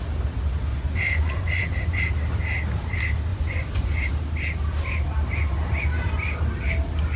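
Short high chirps repeated evenly, a little over two a second, over a low steady hum.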